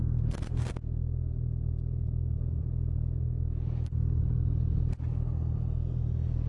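Snowmobile engine idling steadily, with a few sharp clicks over it. A hiss joins in about four seconds in.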